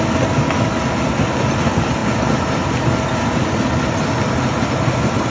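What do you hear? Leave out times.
Volumetric concrete mixer truck running steadily while its conveyor carries concrete down the discharge chute: a dense mechanical clatter with a faint engine hum.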